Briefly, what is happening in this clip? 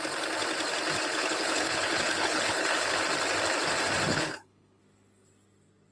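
Sewing machine stitching satin-stitch embroidery on fabric in a steady run.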